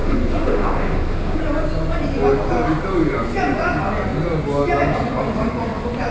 Zhuwei, Tamsui District - Chat
Several elderly people in front of the temple plaza, chat, Binaural recordings, Sony PCM D50 + Soundman OKM II